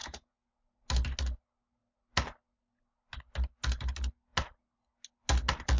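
Keystrokes on a computer keyboard, typed in about five short bursts of several keys with pauses between, with a dull thud under many strokes. These are numbers being entered into software fields.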